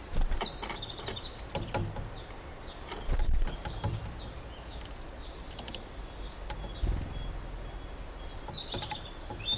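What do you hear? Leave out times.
Great spotted woodpecker pecking at a wooden stump: scattered sharp taps, with songbirds singing and calling in the background.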